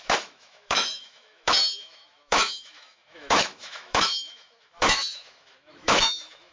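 Semi-automatic pistol fired in a string of about nine shots at an uneven pace, roughly a second apart. Several shots are followed by a short metallic ring.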